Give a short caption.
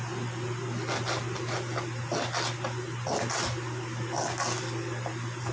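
Kitchen knife slicing ginger root on a plastic cutting board: short groups of quick chopping knocks, several times, over a steady low hum.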